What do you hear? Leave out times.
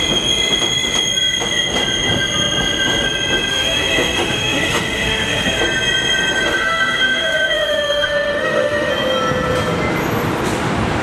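R160A-1 subway train running into the station: a steady rumble of wheels on rail.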